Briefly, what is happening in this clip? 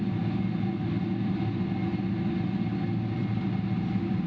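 Boeing 747-400's four turbofan engines at takeoff thrust, heard from inside the passenger cabin during the takeoff roll: a steady loud, deep rumble with a faint high whine on top.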